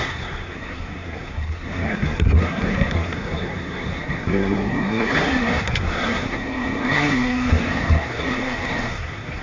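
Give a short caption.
Off-road enduro motorcycle engine revving up and down over and over as the throttle is opened and closed, with a few sharp knocks.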